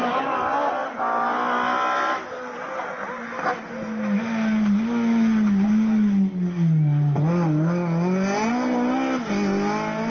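BMW E30 M3 rally car driving hard on a stage, its engine revs rising and falling through gear changes. The sound starts abruptly shortly after the beginning and cuts off abruptly near the end.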